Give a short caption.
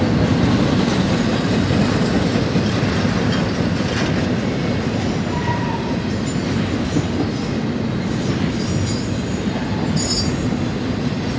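Double-stack container well cars of a long freight train rolling past, a steady rumble and clatter of steel wheels on the rails.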